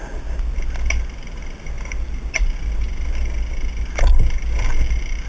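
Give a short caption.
Mountain bike riding fast down a dirt trail: wind buffeting the helmet-mounted camera's microphone, with the tyres rolling over dirt and stones and the bike rattling.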